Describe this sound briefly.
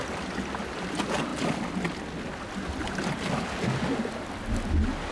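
Small Mediterranean sea waves washing against the shore, recorded just above the water.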